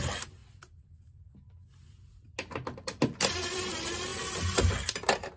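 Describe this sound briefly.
A cordless power driver backing out the screws that hold a dryer vent periscope to the wall.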